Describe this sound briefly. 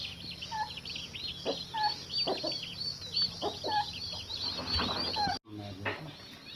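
Birds chirping rapidly and continuously.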